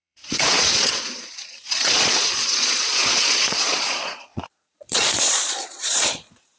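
Machete chopping into tall leafy stalks: three sudden crashing strikes, each followed by a second or two of rushing, crackling noise of foliage giving way.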